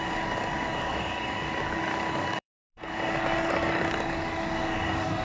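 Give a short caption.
Electric hand mixer running at a steady speed, its twin wire beaters whipping eggs and powdered sugar together in a glass bowl: an even motor whine with whirring.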